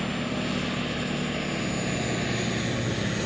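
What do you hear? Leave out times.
Bombardier DHC-8 Q400's Pratt & Whitney PW150A turboprops and six-blade propellers on landing approach: a loud, steady propeller drone that grows louder as the aircraft nears.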